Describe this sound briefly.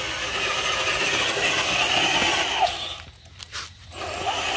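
Electric drive motor and two-speed gearbox of a remote-control 6x6 truck whining as it drives over dirt, the pitch rising as it speeds up.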